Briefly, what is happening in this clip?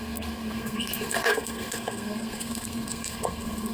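A snap-off utility knife working against a plastic disc and card: scattered sharp clicks and scrapes.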